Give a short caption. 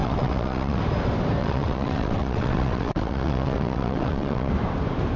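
City street traffic on a cobbled street with tram tracks: a heavy, steady low rumble of traffic.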